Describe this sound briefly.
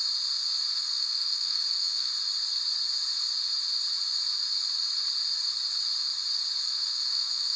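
Steady white-noise hiss, unchanging throughout, high-pitched and bright with little low end.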